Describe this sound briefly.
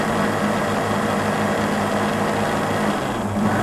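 Electric blender motor running at full speed, blending cherries, milk and ice into a milkshake.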